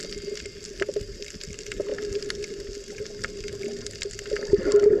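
Underwater water noise picked up by a camera in its housing: a muffled, steady wash with many scattered sharp clicks and crackles, growing louder about a second before the end.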